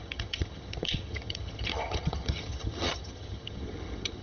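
Several sharp clicks and knocks of a trailer wiring harness's plastic push-pin clips being pressed into holes in a Jeep's steel frame and handled, the loudest about a second in and again after three seconds.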